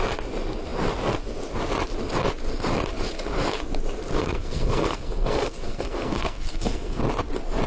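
Chewing a mouthful of frozen shaved ice, close to the microphone: a steady run of crisp crunches, about three a second.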